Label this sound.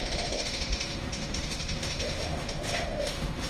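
dove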